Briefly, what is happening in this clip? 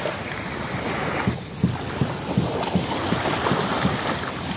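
Sea surf and wind buffeting the phone's microphone.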